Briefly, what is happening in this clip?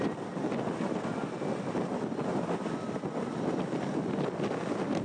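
Steady wind noise battering the microphone, mixed with the road and engine noise of a vehicle driving along a highway.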